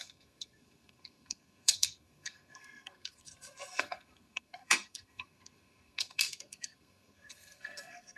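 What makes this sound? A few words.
plastic toy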